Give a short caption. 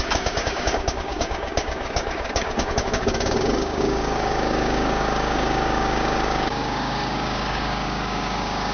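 Kawasaki 14 hp air-cooled, aluminum-block engine of a John Deere LX176 garden tractor, running on its first test run after a crack in its crankcase was sealed with J-B Weld epoxy.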